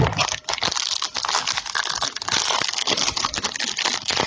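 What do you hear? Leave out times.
Plastic wrapper of a football trading-card pack crinkling and crackling as it is torn open by hand.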